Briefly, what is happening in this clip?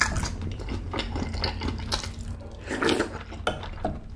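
A person chewing and biting food close to the microphone, mouthfuls of stir-fried spicy pork meal with crunchy bites, in many irregular clicks and smacks.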